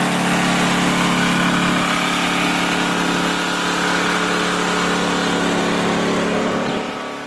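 Honda EU2000i inverter generator's small single-cylinder four-stroke engine running at a steady hum. It grows fainter about two seconds in and again near the end.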